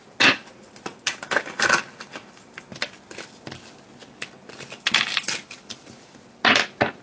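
Tarot cards being handled and dealt onto a table: scattered soft card rustles and slaps, with a sharper snap about half a second in and two more close together near the end.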